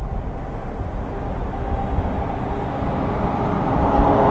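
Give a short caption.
Federal Signal Model 5B fire siren winding up over a low rumble.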